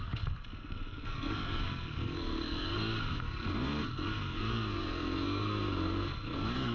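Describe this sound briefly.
Off-road dirt bike engine revving up and down in quick, repeated swells as the rider works the throttle through a muddy creek crossing.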